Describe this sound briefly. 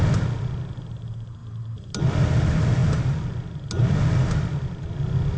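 Cab HVAC blower fan of a 2004 Chevy 2500HD being switched through its settings: switch clicks.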